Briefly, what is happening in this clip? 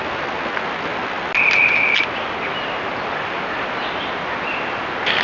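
Trail-camera recording with a steady hiss and a thin high whine.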